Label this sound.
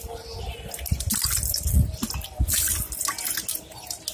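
fish splashing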